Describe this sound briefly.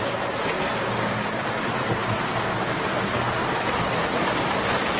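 Toy electric trains running on a layout's metal track: a steady, even noise of wheels and motors.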